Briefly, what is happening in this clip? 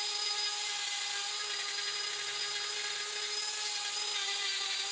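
Handheld electric rotary carving tool running with a steady high whine as its carving burr grinds into wood.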